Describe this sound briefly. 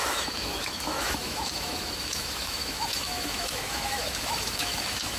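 Close-miked eating sounds: scattered sharp wet mouth clicks and smacks while chewing.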